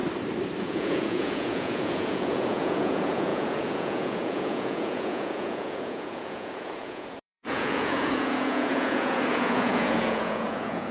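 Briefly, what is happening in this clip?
Heavy sea surf breaking and washing up a sandy, rocky shore, swelling and fading in two long surges.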